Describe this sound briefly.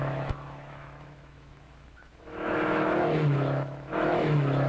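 Car engine revved in three sharp blips, each falling back in pitch to a steady idle.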